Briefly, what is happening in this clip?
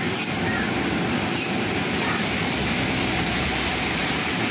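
Sugar syrup with pandan leaves heating in a large aluminium pot on a stove, a steady hiss and bubbling as it comes up to the boil.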